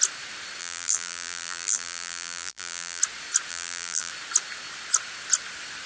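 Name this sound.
bat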